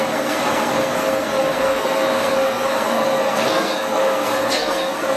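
Beeswax foundation machinery running: the electric drive of the wax strip-forming machine turning its drum and rollers as the wax strip winds onto a shaft. It gives a steady hum with a constant whine and a couple of faint clicks.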